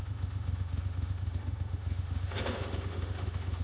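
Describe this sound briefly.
Gator Tail shallow-water mud motor driving an aluminum crawfish skiff, running steadily under way.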